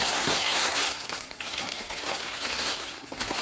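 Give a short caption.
Christmas wrapping paper being torn and crumpled off gifts.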